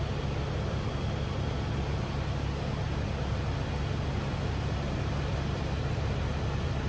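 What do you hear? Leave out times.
Helicopter in flight: a steady, deep drone of engine and rotor noise, unchanging throughout.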